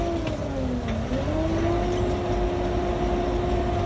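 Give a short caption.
Sherp amphibious ATV running under way, heard from inside the cab: a steady engine and drivetrain whine over a low rumble.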